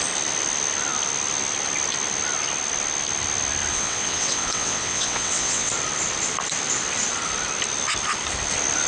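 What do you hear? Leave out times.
Countryside ambience: a steady high-pitched insect drone that pulses in stretches.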